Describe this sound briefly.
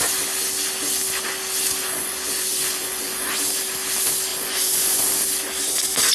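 HHO (oxyhydrogen) torch flame hissing against an aluminium rivet.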